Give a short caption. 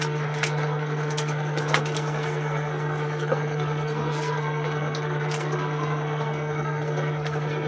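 A steady low hum runs throughout, with scattered small clicks and crackles from people breaking crisp puris and eating them from steel bowls.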